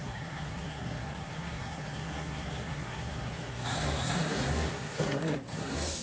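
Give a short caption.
Freightliner Classic XL semi truck's diesel engine idling with a deep, steady rumble.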